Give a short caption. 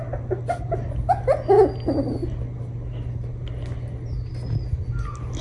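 Miniature schnauzer puppies whimpering softly.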